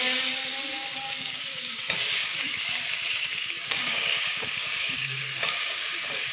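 Chopped tomatoes and broccoli sizzling in hot ghee in a pressure cooker as they are stirred with a steel spatula: a steady frying hiss.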